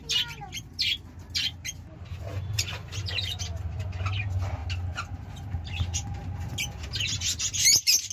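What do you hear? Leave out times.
Lovebirds chirping and squawking in many short, sharp calls, with a steady low rumble underneath.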